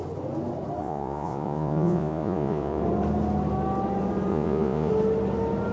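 2007 New Flyer DE40LF diesel-electric hybrid bus pulling away and accelerating. The Allison EP40 hybrid drive gives a whine that rises steadily in pitch, and the Cummins ISL diesel gets louder from about one and a half seconds in.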